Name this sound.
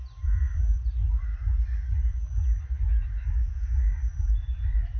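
bird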